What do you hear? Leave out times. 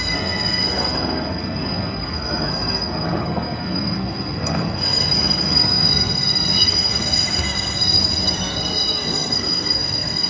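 Freight train of double-deck car-transporter wagons rolling past, its steel wheels squealing on the rails with several high, steady tones over a rumble.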